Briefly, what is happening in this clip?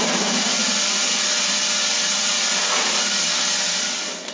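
Steady hiss of air blowing from a machine.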